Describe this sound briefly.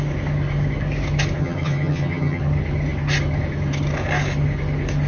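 Marker pen writing on card, a string of short, faint separate strokes as letters are formed, over a steady low hum.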